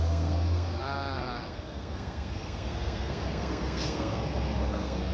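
Bus sounding a wavering, sheep-like 'domba' horn about half a second in, and again more faintly near the end, over the low running of its diesel engine.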